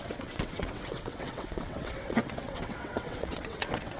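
Footsteps of a group of people walking briskly over grass and earth: irregular steps and scuffs close to the microphone, with indistinct voices in the background.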